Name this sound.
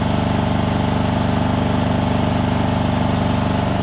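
engine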